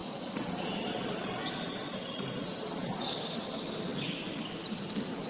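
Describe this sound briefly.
Basketball being played on a hardwood gym floor: sneakers squeaking over and over as players run and cut, and the ball bouncing on the dribble.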